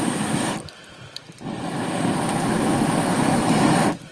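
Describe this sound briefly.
Clinks, taps and short scrapes of a wooden spoon against an aluminium mess tin and other camp cookware as cooked rice is scooped out.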